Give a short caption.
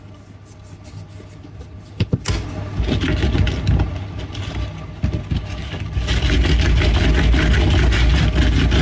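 Okra pods being rolled and rubbed back and forth under the palms on a wooden cutting board.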